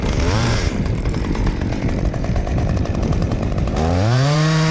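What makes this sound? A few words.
chainsaw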